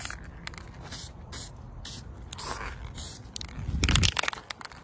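Aerosol spray paint can hissing in short bursts as black paint is sprayed onto steel brackets. A louder rough scraping rumble comes about four seconds in.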